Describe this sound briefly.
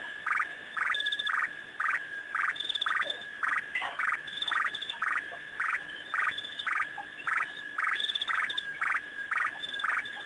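A chorus of frogs calling.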